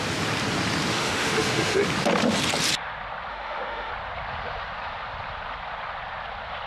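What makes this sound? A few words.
rain and river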